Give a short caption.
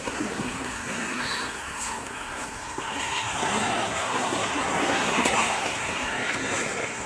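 Small waves washing onto a bay shore, a steady rush of water that swells and eases in slow surges.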